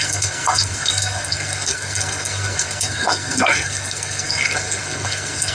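Button mushrooms sliced by hand with a small kitchen knife over a steel pot: soft scattered ticks of the blade through the mushroom, with two short drip-like plinks a little past halfway, over a faint low hum.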